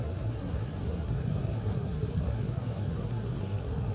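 Steady low rumble inside a Boeing 777-300ER's cabin as pushback begins, with a faint steady hum above it.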